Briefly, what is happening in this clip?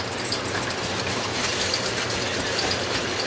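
A broom-making machine running: a steady low hum with light mechanical clicking.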